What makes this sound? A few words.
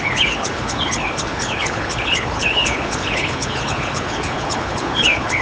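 songbird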